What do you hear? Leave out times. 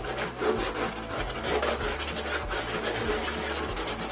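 The tip of a plastic squeeze bottle rubbed back and forth over a coarse woven mat, spreading a liquid across the weave: a continuous dry, scratchy rubbing made of many quick strokes.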